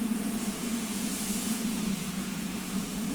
Soundscapes > Nature
Singing electricity cables #2
Intense wind rushing through electricity cables, high up on wooden electricity poles, along with some rustling of leaves from nearby trees, creates an eerie, otherworldly effect. The resulting sound, with its many overtones and varying intensity, brings to mind deserted, misty, haunted landscapes.